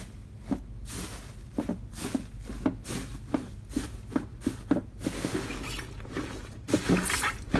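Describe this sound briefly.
Slime squeezed and kneaded by hand, giving dense, irregular clicking and crackling pops.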